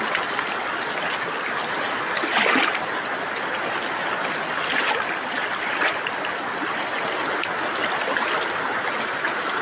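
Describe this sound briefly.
River water flowing steadily, with irregular splashes from a person wading and reaching into the water.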